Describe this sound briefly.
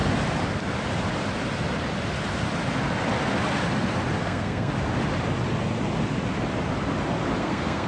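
Launch wave from a cargo ship's side launch rushing across the river and washing over the bank, a steady churn of water with wind on the microphone.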